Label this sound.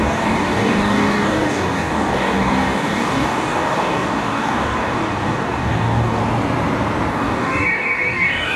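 siren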